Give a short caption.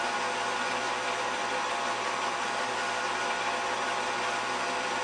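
Steady mechanical whirring hum of a film projector running, with several fixed tones over a hiss and no change in level.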